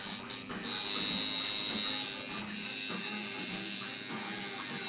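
Electric tattoo machine buzzing steadily as the needle works, cutting out suddenly near the end.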